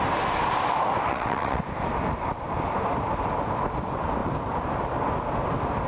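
Steady road and wind noise of a car driving along a paved highway.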